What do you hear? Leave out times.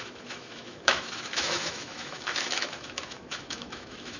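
Chunky orchid potting mix of pumice, perlite, fine bark and charcoal rattling and crunching as hands scoop it into a small plastic pot around a slipper orchid's roots.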